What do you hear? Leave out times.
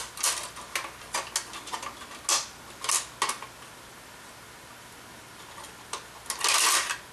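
Irregular clicks, taps and light clatter of plastic monitor housing parts and small hardware being handled and fitted back together on a bench.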